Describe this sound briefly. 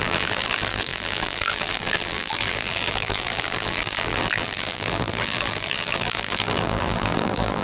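Long dead sapling pole dragged through moss and dry brush.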